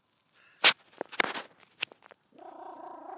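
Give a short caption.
Miniature pinscher whining in several long, drawn-out cries that rise and fall in pitch, with her head down in a hole she is digging under a fence after a mouse.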